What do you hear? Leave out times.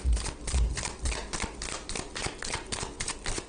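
A deck of oracle cards being shuffled by hand.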